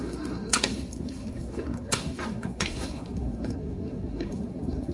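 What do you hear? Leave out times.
A person chewing and biting food, with sharp crunches at irregular intervals.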